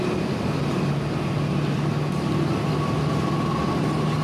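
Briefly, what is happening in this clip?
Steady background hum of motor traffic, with a low engine drone and no clear animal calls.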